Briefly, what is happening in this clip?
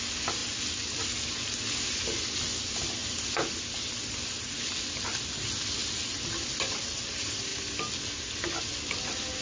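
Shredded cabbage and carrot sizzling in oil in a frying pan as they are stir-fried with a wooden spoon. The spoon clacks against the pan now and then.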